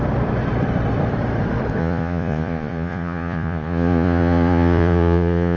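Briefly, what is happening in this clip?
Kawasaki Z1000 inline-four running through an aftermarket 4-into-1 exhaust with its baffle insert fitted, heard from the rider's seat on the move.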